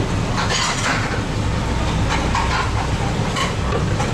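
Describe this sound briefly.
Metal ladle and tongs clinking and scraping against a stainless-steel soup pot as broth and fish balls are scooped into a bowl, a handful of separate clinks over a steady low hum.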